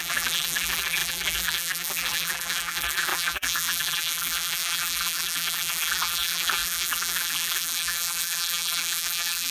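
Small whole slit eggplants frying in hot oil: a steady sizzle with fine crackling and popping, broken once by a brief drop-out a little before three and a half seconds in.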